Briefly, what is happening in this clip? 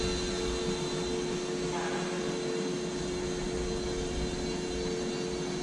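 Small electric motor and propeller of a Microaces Airco DH.2 micro RC biplane in slow flight, a steady drone holding a near-constant pitch.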